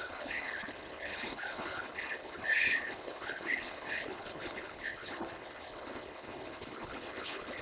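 A cricket trilling: one steady, unbroken high-pitched tone throughout, with faint short chirps scattered beneath it.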